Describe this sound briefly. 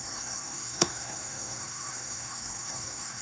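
Steady high-pitched chorus of insects.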